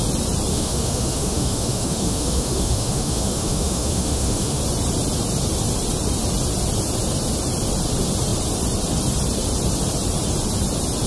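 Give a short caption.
Steady, unchanging noise like a hiss, the background noise track of a subliminal audio.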